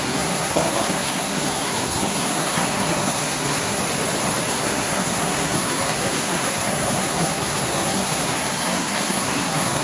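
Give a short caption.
Steady rush of flowing river water: an even, unbroken noise.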